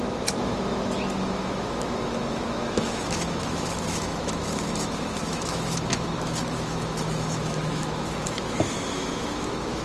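Steady low background hum, with a few light clicks and rustles as small fingerboard parts and their plastic packaging are handled on a table.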